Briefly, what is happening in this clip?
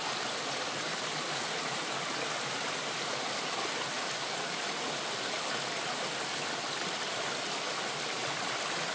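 Mountain stream rushing and splashing over mossy rocks and a small cascade, a steady full rush of water close by.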